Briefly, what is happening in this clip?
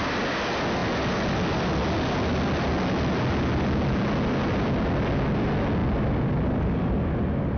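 Four Blue Angels F/A-18 Hornet jets flying past in formation.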